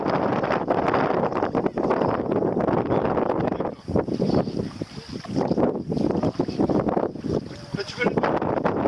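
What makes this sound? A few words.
wind noise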